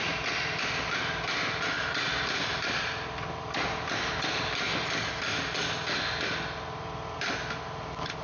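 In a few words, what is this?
hammer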